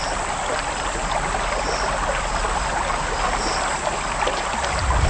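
River water lapping and splashing with small crackles around a Nile crocodile swimming through it. A faint, steady high whine sits behind it, and a low rumble comes in near the end.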